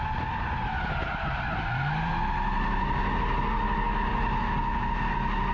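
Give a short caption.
Stock V6 Holden VS Commodore drifting, heard from inside the cabin: the rear tyres squeal steadily while the engine revs rise and fall. The squeal breaks off briefly a few times.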